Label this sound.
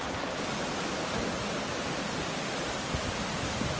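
ocean waves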